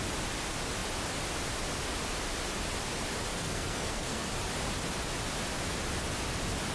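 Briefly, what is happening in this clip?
Steady pink noise, a full even hiss with no EQ applied, played as the unaltered reference before equalized versions.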